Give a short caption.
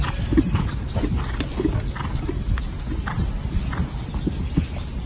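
Holsteiner show-jumping horse cantering on grass.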